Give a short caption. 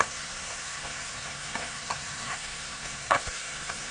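Minced garlic frying in oil in a non-stick pan, a steady hiss, with scattered light clicks and scrapes of a metal spoon stirring it against the pan.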